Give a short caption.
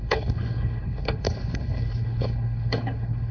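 Meter test-lead probes clicking and tapping against metal breaker terminals during a voltage check: a handful of sharp clicks.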